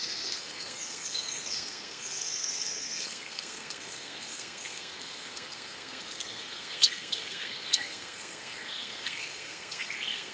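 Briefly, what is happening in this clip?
Woodland birds singing and calling in short chirps and phrases over a steady outdoor hiss.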